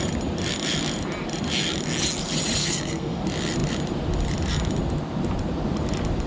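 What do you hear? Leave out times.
Light spinning reel working under the load of a hooked mulloway on 8 lb line: rapid, continuous mechanical clicking and whirring from the reel as line is wound in and pulled against the drag.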